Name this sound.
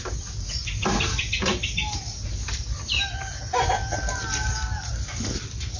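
basin pouring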